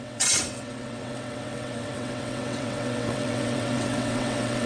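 A short, loud clatter about half a second in, followed by a steady hum of workshop equipment, with a few fixed tones in it, that slowly grows a little louder.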